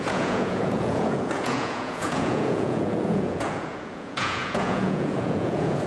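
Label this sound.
skateboard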